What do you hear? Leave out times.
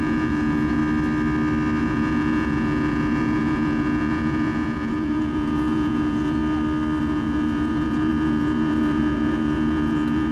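Airbus A320 cabin noise during the climb after takeoff: the jet engines' steady drone with a strong low hum and several steady higher tones, unchanging in level.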